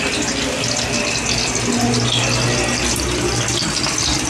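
Sliced tomatoes sizzling in hot oil in a frying pan: a steady hiss with scattered small pops.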